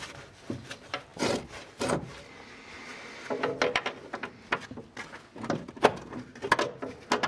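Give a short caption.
Irregular metallic clicks, knocks and rubbing as gloved hands work an adjustable front camber arm and its bolts into place on a Nissan 350Z's suspension.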